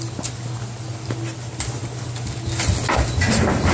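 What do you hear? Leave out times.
Nine-week-old puppies moving about on blankets in a wire crate.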